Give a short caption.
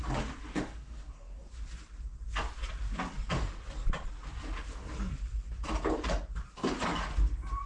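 A long-handled digging tool hacking into a packed earth and rubble floor.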